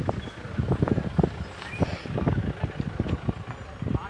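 Wind buffeting a phone's microphone: irregular low rumbles and thumps.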